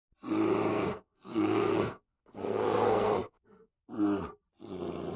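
Bear growling in five rough calls, each under a second long, with a short faint call in the middle.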